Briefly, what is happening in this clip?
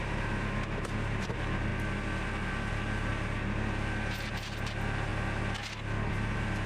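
A compact tractor engine running steadily, with chains clinking and rattling and metal knocks as a portable generator is chained into the front-loader bucket and lifted.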